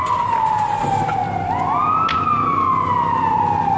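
Emergency vehicle siren wailing: its pitch falls slowly, rises again about two seconds in, then falls slowly once more. A single sharp click sounds just after the rise.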